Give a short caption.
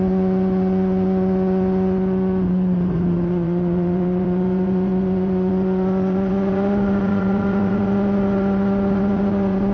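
Turbocharged 2023 Suzuki Hayabusa's inline-four engine on a full-throttle run.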